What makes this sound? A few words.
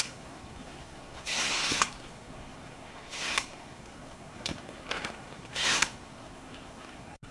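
watering wand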